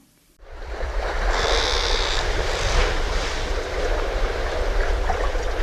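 Outdoor sound of sea surf and wind buffeting the microphone, coming in abruptly about half a second in, with a brief high hiss around two seconds in.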